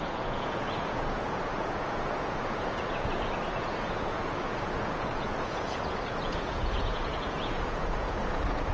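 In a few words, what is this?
outdoor ambience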